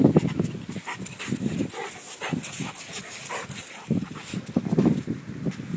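A German Shepherd sniffing and breathing close to the microphone in irregular puffs.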